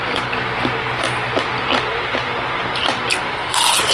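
Close-miked chewing of juicy watermelon: a run of small wet mouth clicks every few tenths of a second, then a louder juicy bite into a slice near the end.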